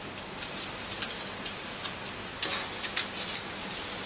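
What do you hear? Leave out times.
Thin card pieces of a papercraft sliceform model being slotted together by hand: a few soft, irregular clicks and taps.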